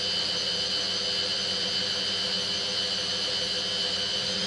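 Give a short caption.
Hoover front-loading washing machine on a delicate cycle, its motor running the drum with a steady high-pitched whine over a low hum.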